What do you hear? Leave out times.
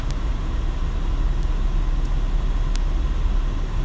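Steady low rumble of a switched-on 2005 Toyota Prius heard from inside the car, with a few faint ticks scattered through.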